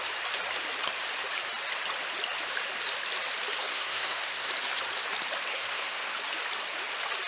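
Steady rushing of a flowing stream, with a thin steady high-pitched whine over it.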